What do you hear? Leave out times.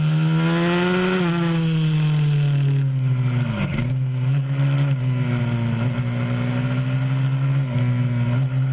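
A 125cc pit bike's single-cylinder four-stroke engine, heard from an onboard mount, revving hard on a lap.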